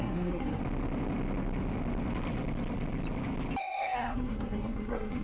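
Loud, steady road and engine rumble inside a truck cab at highway speed. About three and a half seconds in, a horn sounds one short blast of about half a second.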